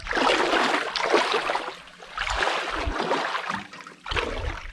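Lake water splashing and sloshing around a person's legs as he wades in, in three long surges.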